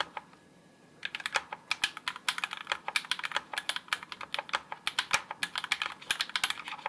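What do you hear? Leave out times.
Typing on a custom Canoe Gen 2 mechanical keyboard with lubed 67 g Tangerine linear switches on an aluminium plate and GMK keycaps.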